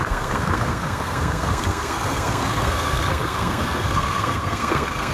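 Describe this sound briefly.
Steady vehicle running with a wind-like rushing noise, and scattered sharp clicks and bumps throughout.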